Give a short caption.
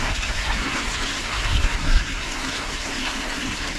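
Small hillside stream trickling and splashing over stones, a steady, fluttering water sound with a low rumble underneath.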